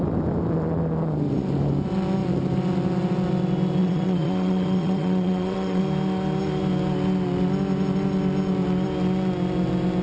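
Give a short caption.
Drone motors and propellers whirring continuously, heard close up through the camera carried on the drone.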